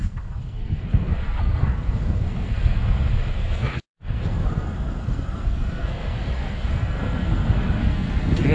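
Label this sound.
wind noise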